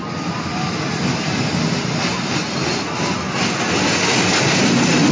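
Small fairground roller coaster train running along its steel track, its wheel noise getting louder as it comes past close near the end.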